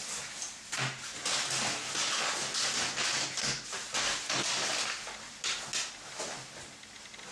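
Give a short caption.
Thin plastic shopping bag rustling as groceries are unpacked, with occasional knocks as items are set down on a wooden table.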